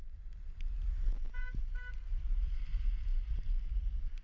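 Wind buffeting the microphone of a camera riding along behind a cyclist on a wet road, a loud steady rumble. About one and a half seconds in, two short horn toots sound close together.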